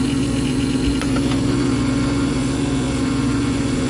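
Small motor of a Philips AQ6492 cassette player running with play pressed: a steady hum, with a faint click about a second in. The motor turns but the tape doesn't play because the pinch roller isn't turning, which the owner puts down to a loose or slipping belt.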